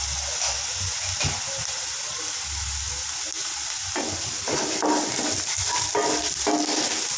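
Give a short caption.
Sliced onions sizzling in hot mustard oil in a nonstick kadai, fried down to browned.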